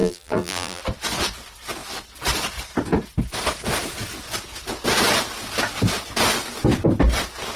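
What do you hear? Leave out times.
Birch plywood panels knocking and scraping as they are handled and leaned against a wall.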